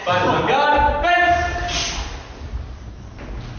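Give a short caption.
Shouts and exclamations from people in a large hall.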